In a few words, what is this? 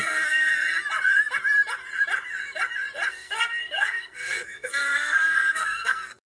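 laughter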